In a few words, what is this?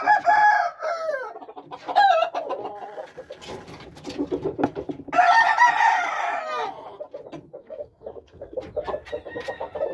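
rooster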